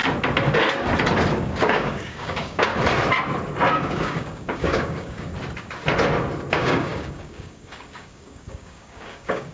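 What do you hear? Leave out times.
A corrugated metal siding panel being handled and set against a wooden wall frame.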